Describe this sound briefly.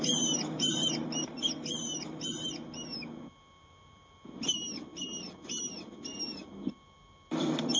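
Rodent squeaking.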